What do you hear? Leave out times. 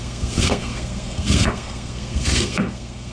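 Chef's knife chopping sweet onion on a cutting board.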